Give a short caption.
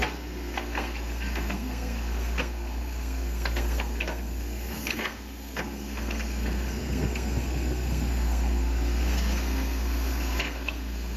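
Hitachi Zaxis 110MF hydraulic excavator's diesel engine running steadily under load while it digs out a ditch, with repeated sharp clanks and knocks from the bucket and arm working the mud.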